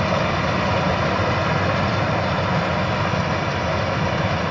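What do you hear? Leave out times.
Rice combine harvester's engine running steadily.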